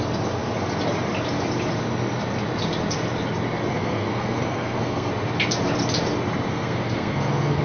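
Water running steadily into a bathtub, with a few small splashes.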